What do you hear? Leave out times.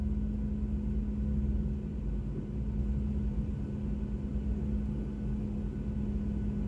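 Jet airliner cabin noise while taxiing after landing: a steady low rumble.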